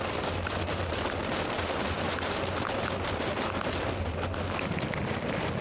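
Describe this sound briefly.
Steady rush of wind buffeting the camera microphone and rain on a fast bicycle descent in pouring rain, with frequent small ticks of raindrops striking the camera.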